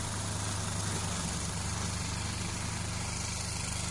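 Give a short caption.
The Lombardini diesel engine of a Ferrari 95RS compact tractor runs steadily while driving its brush-cutting mulcher.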